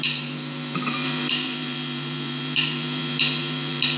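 Steady mains hum from an amplified electric guitar's signal chain, a Stratocaster-style guitar not yet being played, with four sharp clicks spread through it.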